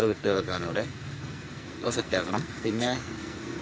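A man talking in short phrases over a steady low hum.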